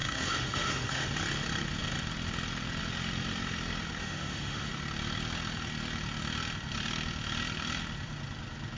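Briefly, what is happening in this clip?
Quad bike (ATV) engine running at low speed.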